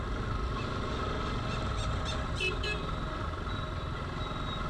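Motorcycle engine running steadily while riding, with wind noise on the bike-mounted action camera's microphone.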